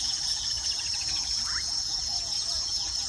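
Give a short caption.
Steady high-pitched insect trilling.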